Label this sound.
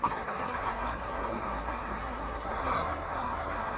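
excavator engine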